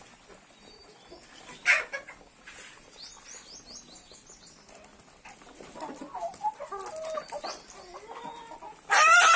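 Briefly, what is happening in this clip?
A flock of Kadaknath chickens clucking softly as they forage.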